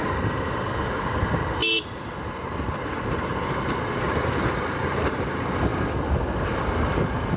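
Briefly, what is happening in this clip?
Motorcycle running at riding speed with steady engine, wind and road noise, heard from the rider's seat.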